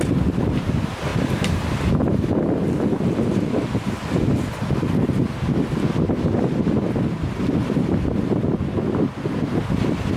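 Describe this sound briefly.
Wind buffeting the microphone in gusts: a low rumbling noise that swells and dips throughout.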